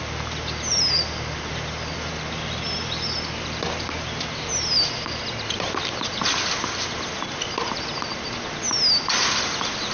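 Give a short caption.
Tennis balls struck with a racket and bouncing on a hard court.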